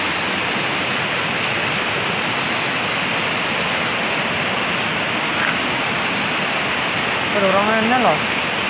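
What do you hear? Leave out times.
Steady rushing of river water.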